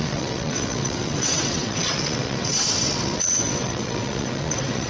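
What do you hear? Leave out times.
Steady machine-shop running noise around a large Hypro vertical boring and turning mill, with a few sharp metallic clinks that ring high.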